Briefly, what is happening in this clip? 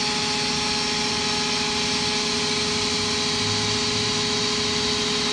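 CNC router spindle milling aluminium plate with a small end mill: a steady high machine whine over a hissing cutting noise.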